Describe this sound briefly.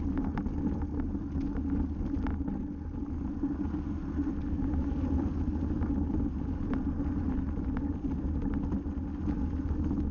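Mountain bike rolling over a dirt and gravel track, heard from a camera riding on the bike: a steady rumble of tyres, wind and vibration with frequent small clicks and knocks from bumps.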